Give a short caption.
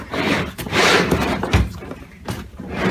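Handling noise of a drone and its cables being packed into a foam-lined hard-shell backpack: rustles, scrapes and light knocks.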